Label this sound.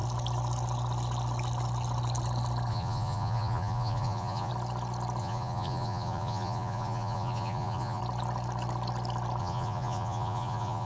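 aquarium water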